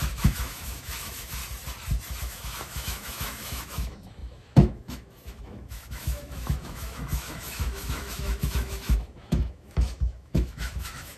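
Hand rolling small pieces of tortilla dough into balls on a wooden tabletop: soft rubbing and scuffing against the wood, with a few dull knocks on the table.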